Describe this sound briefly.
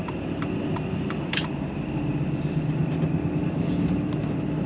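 Volvo FH 540 truck on the move: its 13-litre six-cylinder diesel and road noise make a steady drone. For the first two-thirds a regular, faint, rapid ticking runs over it.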